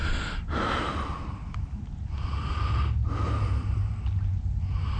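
A person breathing close to the microphone: about four breaths in a row, each a soft hiss with a short pause between them.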